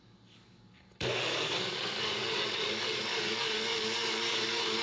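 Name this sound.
blender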